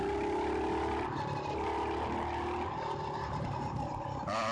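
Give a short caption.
Predator 212cc single-cylinder four-stroke engine of a mini bike running steadily under throttle at cruising speed.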